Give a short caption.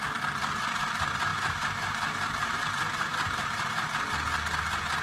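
Mini portable sewing machine running steadily under foot-pedal control, its small motor driving the needle through fabric as she sews.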